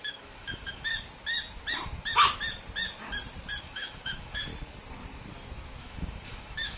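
Rubber squeaky toy squeezed over and over, a quick run of short, same-pitched squeaks about three or four a second, then a pause and one more squeak near the end.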